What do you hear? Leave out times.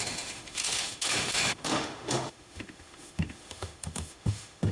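Kitchen handling noises: a string of sharp clicks, knocks and clatter as a fridge is opened and frozen waffles are laid on a foil-lined toaster-oven tray.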